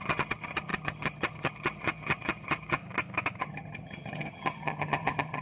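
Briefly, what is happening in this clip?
A plastic bhopu (toy trumpet horn) is held in a motorcycle's exhaust silencer with the engine idling. The exhaust pulses blow its reed, giving a loud, high buzzing honk that stutters rapidly in time with the engine's firing.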